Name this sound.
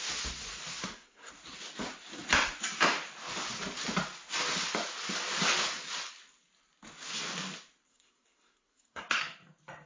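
packaging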